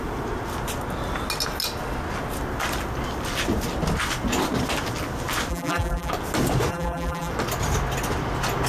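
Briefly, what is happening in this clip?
Scattered light clicks and taps from soldering a wire onto a small overload circuit breaker and handling it over a metal TV chassis, over a steady low background hum.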